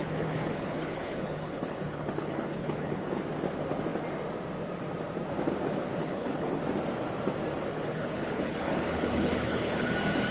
Firecrackers, Firework, Traffic Sound
Zoom H2n MS+XY
New Taipei City, Taiwan, 3 April 2016, ~22:00